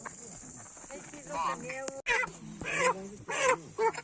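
Chickens squawking repeatedly as they are lifted out of a crate by hand, with loud calls about every half second starting about halfway through. Before that there is a steady high hiss with faint voices.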